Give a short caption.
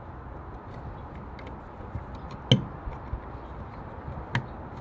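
Scattered light clicks and knocks from a Sealproof plastic weatherproof in-use outlet cover being handled and fitted over a switch-and-receptacle box.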